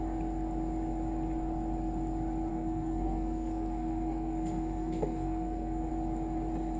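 Steady hum of a chick incubator's fan and motor, an even drone with a constant low tone and a fainter higher one.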